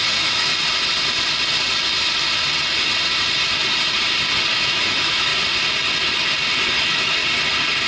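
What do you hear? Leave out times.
Yellow Tropic Bengal BF1 flare burning with a steady, loud rushing hiss.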